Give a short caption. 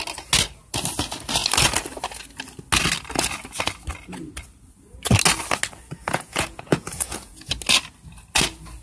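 Handling noise of plastic DVD cases and discs close to the microphone: irregular clicks, clacks and rustles with a few short pauses.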